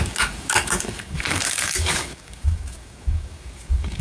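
Glossy slime with sprinkles being pressed and squeezed by hand, giving a run of sharp clicks and crackles for about two seconds. It then goes much quieter as the slime is lifted and stretched.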